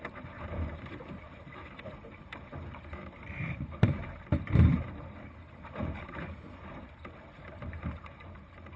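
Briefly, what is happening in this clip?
Water rushing along a Thistle sailing dinghy's hull as it sails heeled through choppy water, with wind on the microphone.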